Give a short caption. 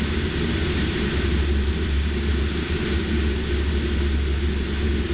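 Cessna 152's four-cylinder Lycoming O-235 engine and propeller droning steadily in flight, heard from inside the cabin.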